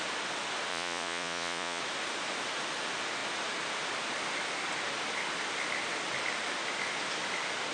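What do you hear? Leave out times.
Nighttime forest ambience.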